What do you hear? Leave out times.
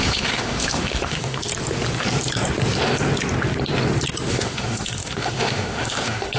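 Fluffy face brush swept against the microphone at close range: a scratchy rustling broken by many small clicks.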